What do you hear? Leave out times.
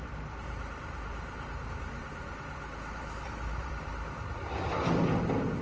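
Heavy truck diesel engines running steadily at idle during a winched recovery.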